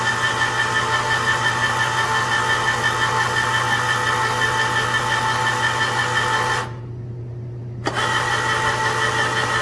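Hamilton Beach Smooth Touch electric can opener running with a steady motor whine as it turns the can and cuts around the side of the rim. It cuts out for about a second near the seventh second, then starts again with a click.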